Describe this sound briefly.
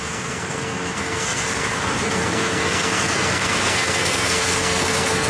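Jet airliner engines passing close by.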